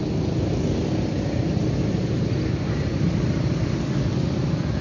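Steady low rumble of outdoor background noise, even throughout, with a faint thin high tone above it.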